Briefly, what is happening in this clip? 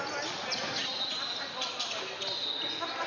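Basketball dribbled on a hardwood gym floor, several bounces, under the chatter of voices and with the echo of a large gym.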